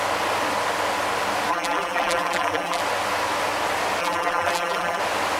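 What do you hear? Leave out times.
Steady rush of running water in a koi pond, with a faint steady tone under it.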